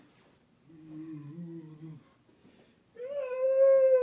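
A teenage boy's wordless vocalizing: a low hum for about a second, then near the end a long, high, held call.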